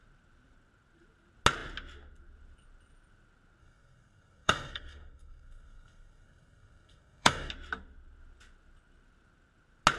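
Four single shots from a .300 AAC Blackout AR-15 rifle, spaced about two and a half to three seconds apart. Each is a sharp, loud crack with a reverberating tail off the walls of the indoor range.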